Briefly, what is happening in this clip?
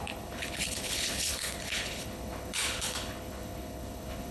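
A crumpled paper ball crinkling and crackling in quick, irregular snaps.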